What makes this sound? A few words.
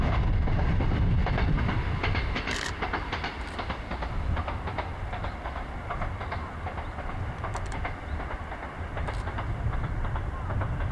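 train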